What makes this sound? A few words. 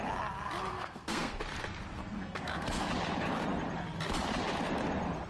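toy blaster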